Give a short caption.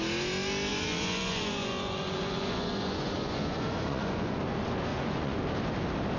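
Car engine at full throttle in a roll race, heard from a camera mounted outside the car, with heavy wind rush.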